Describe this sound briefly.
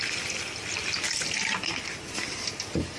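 Basmati rice being rinsed in a plastic bowl: water pours in, trickles and splashes as the rice is swirled, with many light clicks of grains and hand against the bowl.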